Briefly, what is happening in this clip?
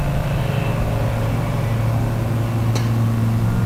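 Ford Capri 3000 race car's V6 engine heard from inside the cabin, running at low revs as the car rolls slowly along the track.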